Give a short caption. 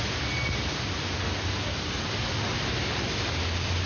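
Rain falling steadily on the road and parked vehicles, a constant even hiss, with a low rumble underneath.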